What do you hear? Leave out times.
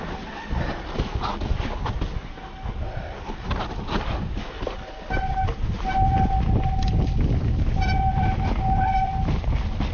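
Mountain bike riding down a wet, rough trail: wind on the microphone, tyre rumble and frame rattles.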